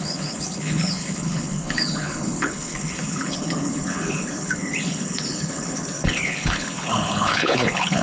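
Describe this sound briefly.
Steady high-pitched drone of insects, with scattered small clicks and knocks as a caught tilapia is handled and unhooked.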